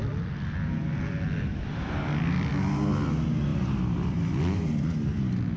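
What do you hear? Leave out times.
Motocross bikes racing on the track, several engines droning together with their pitch rising and falling as the riders open and close the throttle.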